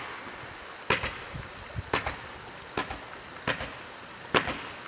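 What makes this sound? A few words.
fireworks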